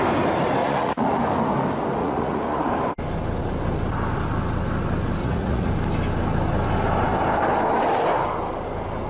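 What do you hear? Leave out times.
Freight train of tank cars rolling past close by: a steady noise of steel wheels on the rails, broken by a couple of abrupt cuts.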